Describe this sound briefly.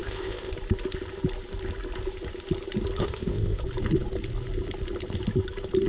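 Water sloshing and gurgling around the camera, in or under the sea during a freedive, with a steady low hum underneath and scattered small clicks.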